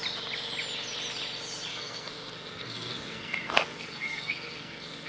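Outdoor ambience: birds chirping over a steady high hiss, with one sharp click about three and a half seconds in.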